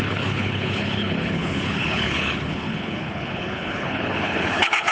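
Intercity bus engine running as the bus pulls away, over road traffic noise. Near the end a horn starts sounding in rapid pulses.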